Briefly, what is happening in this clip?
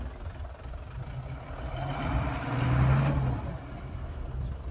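Heavy diesel engines of a bulldozer and dump truck running with a steady low drone.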